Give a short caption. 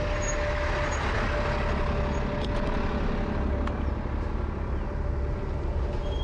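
Street riding sound from a handlebar-mounted Apollo Explore electric scooter in city traffic.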